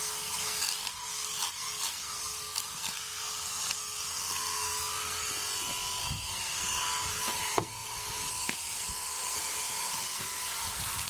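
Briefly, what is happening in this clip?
Handypiece Pro portable sheep clipper running with a steady hum as it cuts wool from around a sheep's tail and crutch.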